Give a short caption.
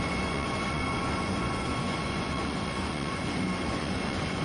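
A train running past with a steady rolling noise. Wind buffets the microphone throughout.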